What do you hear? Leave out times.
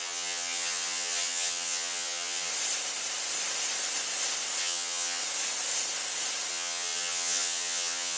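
Myford Super 7 CNC lathe parting off: the three-phase spindle motor runs steadily while the parting tool cuts into the spinning workpiece, giving an even, high hiss over a steady machine hum.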